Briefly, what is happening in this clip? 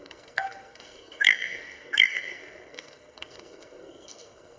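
Superb lyrebird singing: loud ringing whistled notes in two pairs, each opening with a sharp downward sweep.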